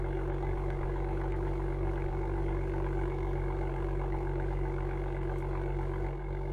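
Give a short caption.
BMW M2's N55 turbocharged inline-six idling through its M Performance exhaust.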